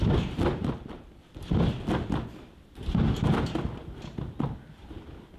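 Several dull thumps, irregularly spaced and heavy in the low end: a gymnast's feet and body landing on padded gym mats.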